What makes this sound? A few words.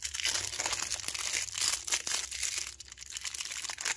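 plastic wrap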